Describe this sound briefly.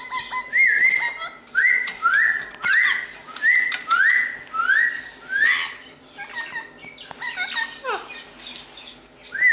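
Parakeets whistling.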